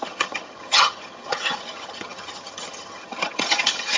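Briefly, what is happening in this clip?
Cardboard box flaps and paper documents being handled: a string of short rustles and taps.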